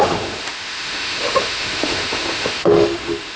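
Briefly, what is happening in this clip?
Carrots and capsicum sizzling in a frying pan as boiled noodles are tipped in and stirred with a wooden spatula. Scattered clicks and scrapes over the steady frying hiss.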